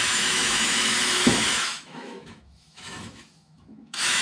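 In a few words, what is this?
drill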